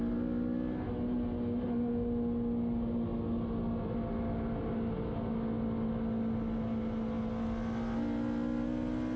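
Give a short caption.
Honda K24 2.4-litre inline-four in a mid-engined Toyota MR2, heard from inside the cabin while it is driven hard on a race track. The engine runs at high revs, its pitch climbing slowly.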